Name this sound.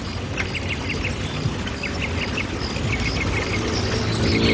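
car door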